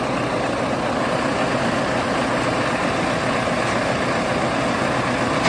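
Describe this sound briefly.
Engine of a crane truck running steadily to work its truck-mounted crane.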